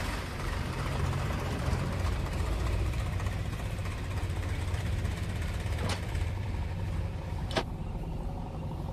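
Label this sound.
diesel engine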